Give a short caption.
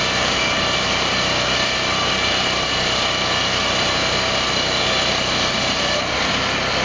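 Cook's board edger running steadily under its engine, its split strobe saw blades spinning as a board is fed through on the belt and both bark edges are trimmed off in one pass.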